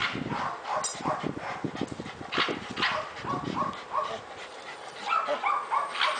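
Bull terrier whining and yipping in short, repeated cries while it hangs from a tug rope by its jaws, amid rustling and knocking.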